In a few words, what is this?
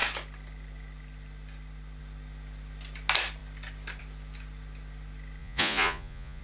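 air rifle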